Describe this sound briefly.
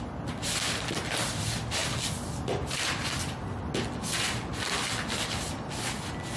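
Ugg sheepskin boots stomping and shuffling on a pile of torn glossy magazine pages over concrete: the paper crinkles and rustles under each irregular step, with sharp crackles and soft thuds.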